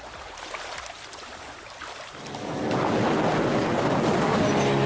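Small outboard motor driving a dinghy at speed, with water rushing past the hull and wind on the microphone; it comes in about two and a half seconds in and then runs steadily.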